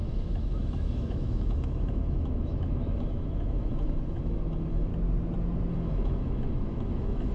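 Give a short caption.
Steady low rumble of car engine and tyre noise heard inside the cabin while driving.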